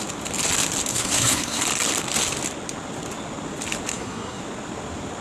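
Crinkling of a craft kit's plastic packaging and sticker sheets as they are handled, strongest from about half a second to three seconds in, followed by a couple of light clicks.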